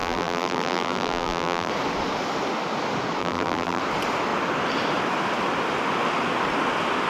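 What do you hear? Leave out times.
Fast-flowing mountain river rushing steadily, an even wash of moving water.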